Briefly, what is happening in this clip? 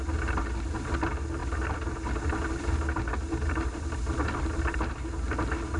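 Cab noise of the Peckett & Sons industrial steam locomotive Ashington No.5 on the move: a loud, steady low rumble with constant rattling and clatter on the footplate.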